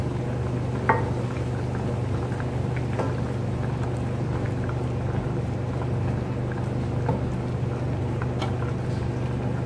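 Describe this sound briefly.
Cream sauce simmering in a stainless steel pot while it is stirred with a wooden spoon: faint bubbling and soft scattered clicks.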